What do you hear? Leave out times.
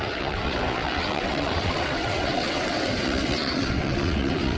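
Four Blue Angels F/A-18 jets flying over together, their engines making a loud, steady jet noise throughout.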